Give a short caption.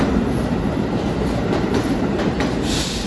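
R46 subway train pulling out and passing close by.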